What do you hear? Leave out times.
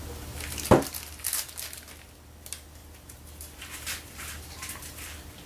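Handling noises of a plastic paint bottle and a paintbrush: scattered clicks and rustles.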